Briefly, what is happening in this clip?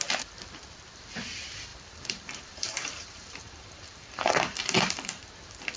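Bead-studded slime being pressed flat by a bare hand and pulled up into stretching strands. It gives clusters of small sticky pops and crackles.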